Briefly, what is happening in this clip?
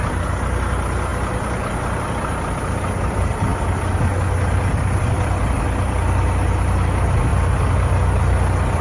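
1998 Ford F800 truck's diesel engine idling steadily.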